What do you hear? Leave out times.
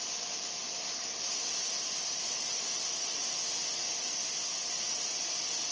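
Tongda TDW 350D extrusion blow moulding machine running steadily: an even, loud high hiss with a few constant humming tones underneath.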